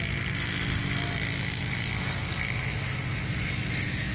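A steady, low engine-like rumble runs throughout, with a fainter higher hiss over it.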